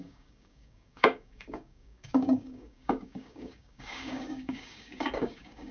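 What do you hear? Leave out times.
A run of irregular taps, knocks and scrapes from handling cookware and wooden utensils.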